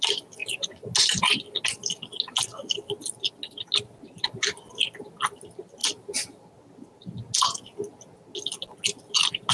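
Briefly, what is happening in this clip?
Close-miked chewing and eating: irregular wet mouth clicks, lip smacks and crunches.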